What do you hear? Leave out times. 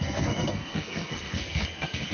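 South Western Railway Class 444 Desiro electric multiple unit running past over points and rail joints, its wheels clicking irregularly over the joints on a steady low rumble. A steady high-pitched wheel squeal runs alongside.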